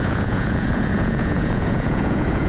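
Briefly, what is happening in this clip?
1982 Yamaha XS400 Maxim's air-cooled parallel-twin engine running under way at road speed, a steady loud drone.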